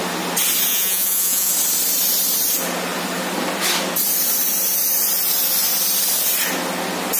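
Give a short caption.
Gravity-feed airbrush spraying paint in bursts of hiss.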